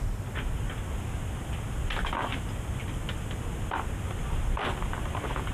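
Low wind rumble on the microphone, with a handful of short, faint knocks and splashes; the loudest comes about four and a half seconds in. They come from a cast net and bait bucket being worked on a dock at the water's edge.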